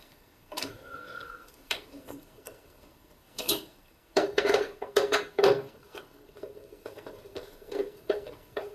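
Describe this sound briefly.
Irregular light clicks, taps and handling noise of a wire being fitted to a screw terminal on a solid state relay and the terminal screw tightened with a screwdriver.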